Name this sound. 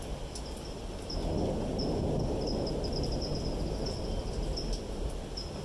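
thunder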